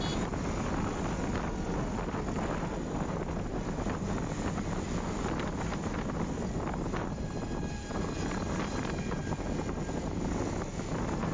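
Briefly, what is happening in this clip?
Wind rushing steadily over the microphone, loudest of all, with a TVS Raider 125's single-cylinder engine running hard under it as the motorcycle holds high speed, near 100 km/h.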